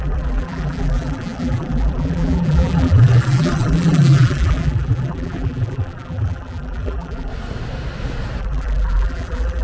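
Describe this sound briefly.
Road traffic going by.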